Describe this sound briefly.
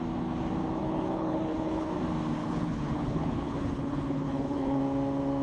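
Honda Hornet's inline-four engine under way, its pitch climbing with the throttle and dropping at gear changes and when easing off, several times over, with steady wind rush underneath.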